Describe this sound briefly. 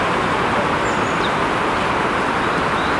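Woodland ambience.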